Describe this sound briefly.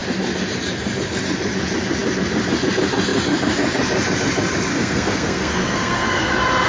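Loaded coal train passing close at speed: a steady rolling rush of wheels on rail from the coal cars.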